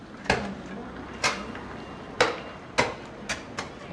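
Hammer blows during stonework: six sharp, irregularly spaced knocks, each ringing briefly.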